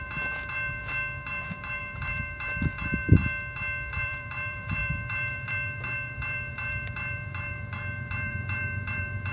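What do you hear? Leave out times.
A grade-crossing bell rings steadily in even strokes. The approaching BNSF train's lead locomotive, an ES44DC, sounds its multi-chime horn in two long blasts.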